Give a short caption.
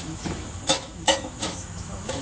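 Metal tongs and charcoal briquettes clinking against cast-iron Dutch ovens and their lids as hot coals are moved onto a lid: about a dozen sharp clinks with short ringing, spread unevenly.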